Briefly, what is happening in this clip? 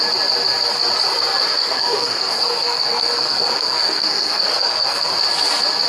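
Insect chorus.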